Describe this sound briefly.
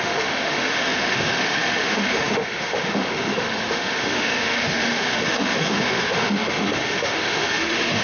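Intercity passenger coaches rolling slowly past along the platform, wheels clicking over the rail joints, with a high squeal of wheels at times.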